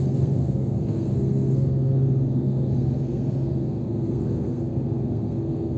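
Steady low engine drone with several held tones, heard from inside a car on a car ferry; the strongest low tone weakens about three and a half seconds in.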